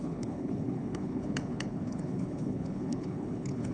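Light, scattered clicks and taps of the Xiaomi Redmi 2's circuit board being handled and pressed into its plastic-and-metal frame, over a steady low hum.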